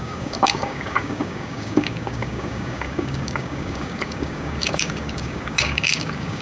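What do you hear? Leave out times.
Small hard-plastic clicks, taps and snaps from a toy candy case shaped like a Tamagotchi 4U being pulled apart, its picture insert handled, and clipped back together. The clicks come in scattered short clusters.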